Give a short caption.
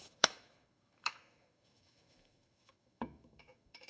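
Irregular light clicks, taps and clinks of small hard objects being handled.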